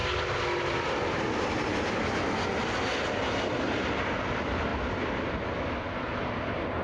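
Airbus A350's twin Rolls-Royce Trent XWB turbofans at takeoff thrust as it climbs away: a loud, steady jet roar that eases slightly near the end.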